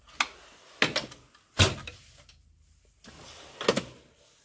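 Steel tool-chest drawers sliding shut and open on their runners, with several sharp knocks as they close and stop, the loudest about two seconds in.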